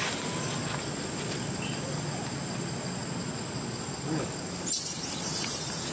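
Insects buzzing steadily in the forest, with a much louder high-pitched insect buzz starting suddenly about four and a half seconds in and holding on a thin, slowly sinking tone.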